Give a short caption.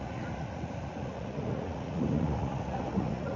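Train running along the line, heard from inside at the front: a steady rumble of wheels on rail.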